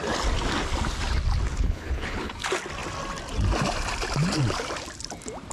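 Smallmouth bass being reeled to the side of a boat on a spinning rod: water splashing beside the hull, with rod-and-reel handling noise and a dull thump about halfway through.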